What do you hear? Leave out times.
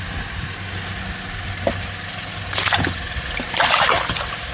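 Engel live-bait cooler with its aerator pump humming steadily.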